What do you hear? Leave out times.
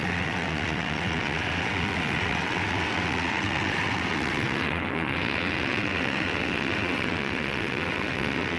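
Yanmar AW70 rice combine harvester running under load as its header cuts and gathers flattened rice, a steady loud engine-and-machinery drone.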